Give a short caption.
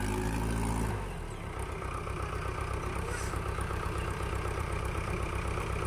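Diesel engine of a Mahindra Arjun Ultra-1 555 tractor running at raised revs while the trailer's hydraulic ram tips its load.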